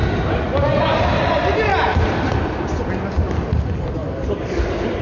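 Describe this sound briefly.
Futsal ball being kicked and bouncing on the hard court floor, with short knocks throughout, while players shout calls to one another in a large sports hall.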